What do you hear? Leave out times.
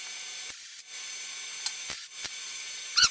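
MIG welder arc crackling and hissing steadily as joints in a frame of square metal tubing are welded.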